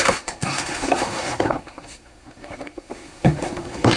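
Handling noise of a cardboard box and foam packing being moved about on a glass tabletop: scattered scrapes and knocks, then quiet for about a second and a half, then a few sharp knocks near the end.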